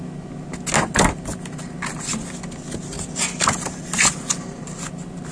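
Pages of a CD booklet being turned by hand: paper rustling and snapping, loudest about a second in, with several more rustles through the middle.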